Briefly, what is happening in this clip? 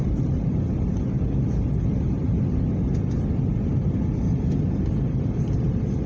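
Airliner cabin noise in flight: a steady, dense low rumble of the engines and airflow heard from inside the cabin.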